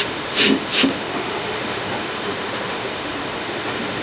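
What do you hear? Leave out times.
Pencil scratching on paper in short sketching strokes, faint and uneven.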